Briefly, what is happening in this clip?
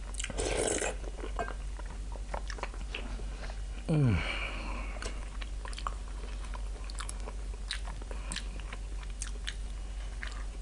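Close-up mouth sounds of a person eating fish soup and bread.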